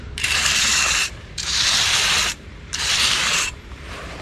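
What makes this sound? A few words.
trowel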